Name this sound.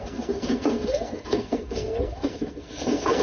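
rubbing squeak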